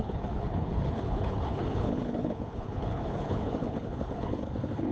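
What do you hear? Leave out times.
Dirt bike engine running hard while the bike is ridden along a trail. Its pitch climbs sharply several times as the throttle is opened and the revs rise.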